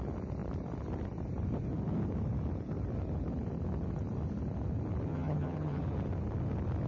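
Steady low rumble of wind buffeting a phone's microphone as it is carried along on a moving vehicle.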